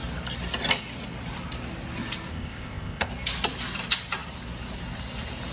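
Metal chopsticks and a spoon clicking and clinking now and then against the stew pot and bowls over a steady low hum. The sharpest click comes about half a second in.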